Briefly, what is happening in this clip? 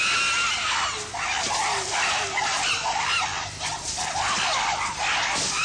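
A group of chimpanzees screaming in alarm at the sight of a lion: many loud, high, overlapping shrieks that rise and fall.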